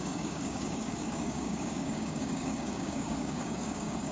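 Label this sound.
combine harvester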